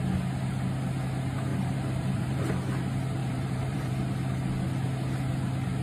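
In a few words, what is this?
hum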